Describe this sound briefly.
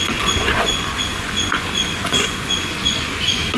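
A metal ladle clinking and scraping now and then against a clay pot as thick curry gravy is stirred, over a fast, evenly repeated high chirping in the background.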